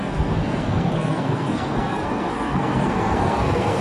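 City road traffic: a steady rumble and hiss of passing vehicles, getting louder near the end as one comes close.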